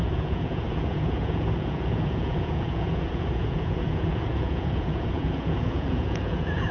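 Maize-flour puri deep-frying in hot oil in a kadhai: a steady sizzle of the bubbling oil.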